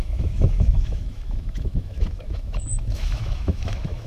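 Wind rumbling on the microphone over open water, with scattered short knocks and splashes. Near the end a hooked musky thrashes at the surface as it is netted.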